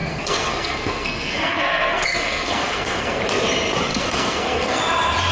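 Badminton rally in a large echoing hall: racket strings striking the shuttlecock with sharp smacks every second or so, from this court and neighbouring ones.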